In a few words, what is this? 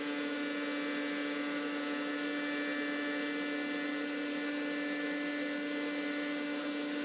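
jet turbine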